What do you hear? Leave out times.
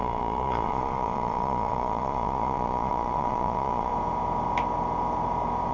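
A 2010 Carrier Performance Series 3-ton central air conditioner's outdoor condenser with a Copeland scroll compressor, running steadily: an even whir of the fan with a steady hum under it and two faint ticks.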